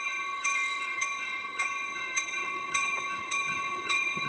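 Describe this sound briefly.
A railroad crossing bell rings in quick, even strokes as a Trinity Railway Express bilevel commuter train rolls through the crossing.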